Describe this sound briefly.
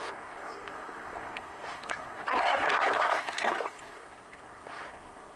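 A small dog pawing and wading in shallow water in a plastic paddling pool, splashing in bursts.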